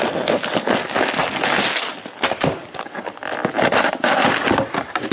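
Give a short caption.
Handling of a Topps 2017 Allen & Ginter cardboard hobby box and its wrapped card packs: the box is opened and the packs pulled out and stacked, with irregular crinkling, rustling and scraping of packaging and light knocks.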